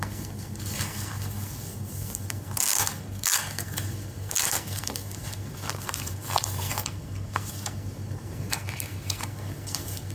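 Plastic shrink-wrap on a CD case crinkling as the case is handled and turned over in the hands, with three loud, sharp crackles about two and a half to four and a half seconds in and softer rustles around them.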